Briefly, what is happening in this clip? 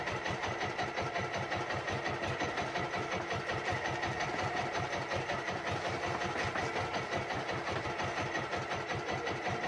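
Engine of a motorised outrigger fishing boat (banca) running steadily, with a rapid, even beat.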